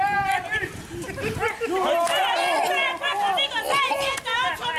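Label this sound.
crowd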